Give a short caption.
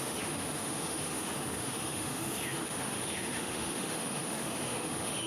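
Outdoor tropical ambience: a steady high-pitched insect drone over a constant rush of background noise, with a few short, faint chirps.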